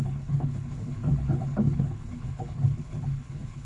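Low, steady rumble from a trail camera's own audio, with a few faint knocks scattered through it.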